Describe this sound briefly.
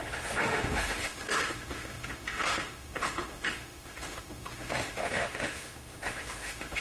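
A polycarbonate full-brim hard hat being handled and turned over: its plastic shell rubbing against hands, with irregular sharp taps, clicks and knocks.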